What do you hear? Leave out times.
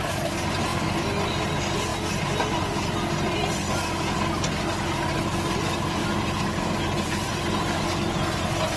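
Tractor engine running steadily under light load at a slow field pace, pulling a hay rake along the swaths.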